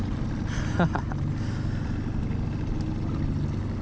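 Fishing boat's motor running steadily at low trolling speed, a constant low hum, with a brief voice about a second in.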